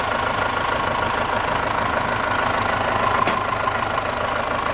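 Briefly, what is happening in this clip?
John Deere 6410 tractor's four-cylinder diesel engine idling steadily, heard close to the open engine bay.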